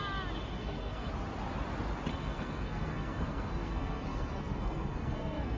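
City street noise with traffic and a heavy low rumble of wind on the phone's microphone. A high tone slides slightly down and fades out about half a second in.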